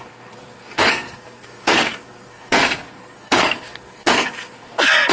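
Repeated hard blows of a bar against the front of a white Lexus car. There are about eight sharp impacts, each with a short ringing tail, a little under a second apart, with two coming close together near the end.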